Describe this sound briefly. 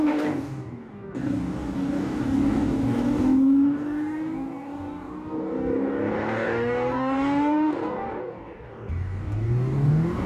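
Performance cars accelerating hard away one after another. Each engine's pitch climbs in rising sweeps through the gears, drops at the shifts and climbs again, several times over.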